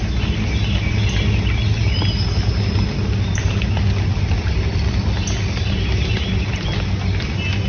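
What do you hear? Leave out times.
Lakeside ambience.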